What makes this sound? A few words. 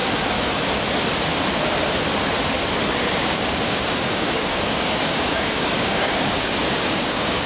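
artificial rain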